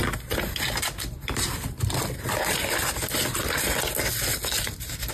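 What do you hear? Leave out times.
Paper dollar bills handled and counted by hand.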